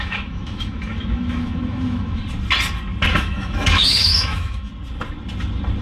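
Floor jack being moved and set in position under a car: a few sharp metal knocks and clanks about two and a half to three and a half seconds in, followed by a brief high squeak.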